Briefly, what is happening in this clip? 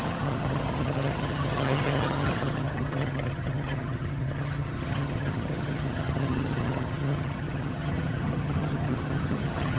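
Steady road traffic noise: cars and other vehicles running along a city street, with a continuous low hum of engines and tyres.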